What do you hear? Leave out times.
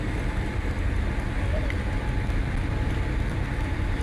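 Steady low rumble heard inside the cabin of a Boeing 787 airliner rolling along the runway after touchdown: engine, airflow and wheel noise.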